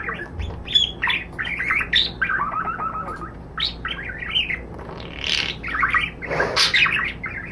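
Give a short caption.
A budgerigar warbling: a long run of rapid chattering chirps, clicks and short squawks.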